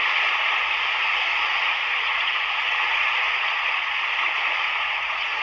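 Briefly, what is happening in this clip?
Sea waves washing against a rocky shore: a steady rushing hiss with only gentle swells in loudness.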